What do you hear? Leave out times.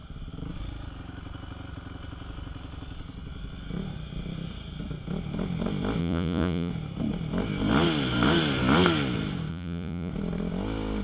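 2006 Kawasaki KX250F's single-cylinder four-stroke engine being ridden, revving up and down through repeated bursts of throttle.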